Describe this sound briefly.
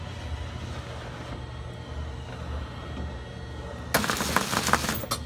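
CH1800 automatic packaging machine and its belt conveyor running with a steady hum.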